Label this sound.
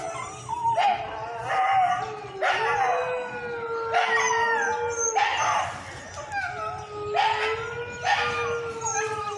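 dog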